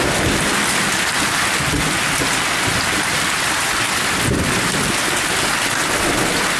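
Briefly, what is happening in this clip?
Steady rain falling, with thunder rumbling low underneath.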